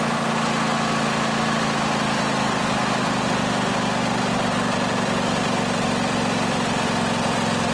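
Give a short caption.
Briggs & Stratton 26 hp twin-cylinder lawn tractor engine running steadily.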